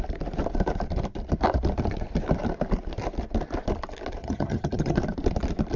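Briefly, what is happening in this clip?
A pink ridged plastic ring toy handled close to the microphones: squeezed, twisted and tapped by fingers, making a dense run of quick crackly clicks and taps.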